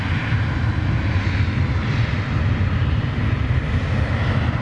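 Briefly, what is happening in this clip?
Twin-turbofan regional jet, an Embraer E-Jet with GE CF34 engines, at takeoff power on its takeoff roll: loud and steady.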